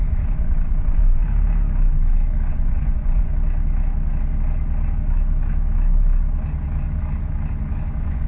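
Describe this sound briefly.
Volvo B9TL double-decker bus's six-cylinder diesel engine and drivetrain running on the move, heard from inside the upper deck, with a heavy steady low drone.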